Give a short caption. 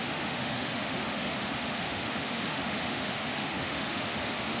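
Waterfall and fast-flowing river water, a steady, loud rush.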